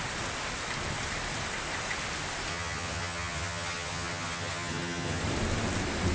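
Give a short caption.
Heavy rain falling steadily.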